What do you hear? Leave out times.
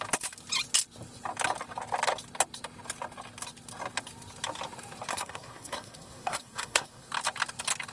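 Steel pry bar levering wall lining off the framing near the ceiling: a run of irregular cracks, knocks and rattles as the board breaks and nails and debris come loose.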